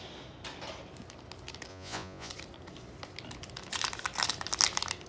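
Foil wrapper of a Panini Mosaic basketball card pack crinkling and tearing as it is ripped open by hand, the crinkling starting about two-thirds of the way in after light handling rustles.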